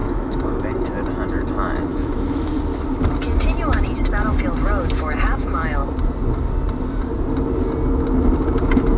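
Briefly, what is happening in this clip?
Steady road and engine noise of a car driving, heard from inside the cabin, with faint talk at times.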